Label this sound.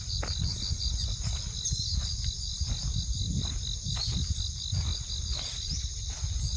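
insects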